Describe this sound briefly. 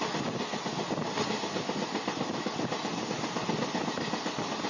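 Passenger train running along the line, heard from on board: a steady rumble with wheels clattering over the rails.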